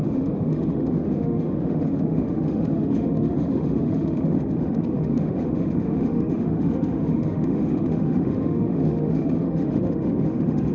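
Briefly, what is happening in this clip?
Steady cabin noise inside a Batik Air jet airliner in flight: an even, low rumble of engines and rushing air that does not change.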